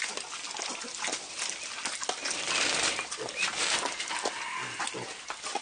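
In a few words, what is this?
rooster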